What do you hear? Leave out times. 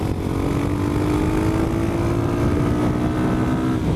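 2013 Yamaha WR450F supermoto's single-cylinder four-stroke engine running under way, its pitch rising and falling with throttle and gear changes, over a steady rush of noise.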